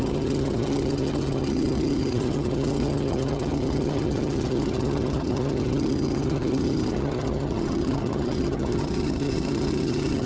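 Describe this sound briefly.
Yamaha Banshee's twin-cylinder two-stroke engine running under way at a steady cruise.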